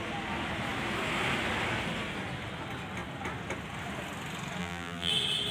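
Street traffic noise, swelling as a vehicle passes about one and a half seconds in. Near the end a steady, high-pitched beep sets in.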